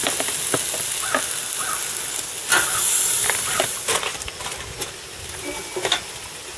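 Squirrel pieces sizzling on a hot grill grate, with sharp clicks of metal tongs against the grate as more pieces are laid on. Near the end the grill lid is lowered with a clank.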